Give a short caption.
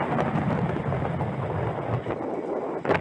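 Wind and road noise rushing over the microphone of a moving vehicle, slowly fading as it slows down.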